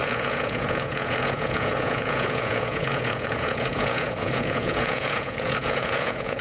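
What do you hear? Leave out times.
Mini Sprint race car's engine running hard at racing speed, heard loud and steady from inside the car, along with the rush of road and wind noise.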